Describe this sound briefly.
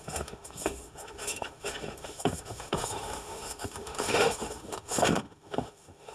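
A new spin-on oil filter being threaded on by hand under a car: a busy run of small metallic clicks, clinks and scrapes.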